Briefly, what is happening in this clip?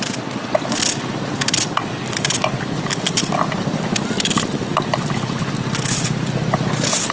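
Kitchen knife slicing through a raw onion held in the hand.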